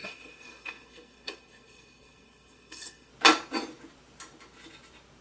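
Metal clanks and knocks from a benchtop jointer's fence being adjusted by hand, with the motor off. A few light knocks come first, then a louder double clank about three seconds in.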